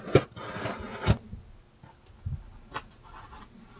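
A fingernail picking and scratching at packing tape on a cardboard box, with sharp clicks and taps. The two loudest clicks come in the first second and a half, with a scratchy stretch between them, then a soft thump and one smaller click.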